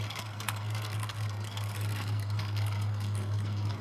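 Small bicycles rolling on a paved path, with scattered small clicks and rattles over a steady low hum.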